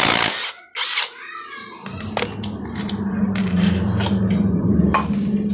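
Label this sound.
impact wrench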